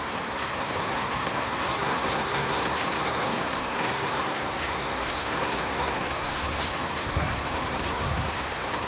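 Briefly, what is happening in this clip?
Heavy rain pouring steadily: a dense, even hiss of rain on the ground with fine close drop ticks. A few short, louder thumps stand out.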